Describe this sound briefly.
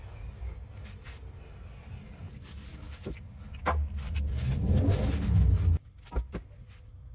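Plastic cling film crinkling and masking tape being handled and pressed down by hand, with scattered clicks and rustles over a low rumble.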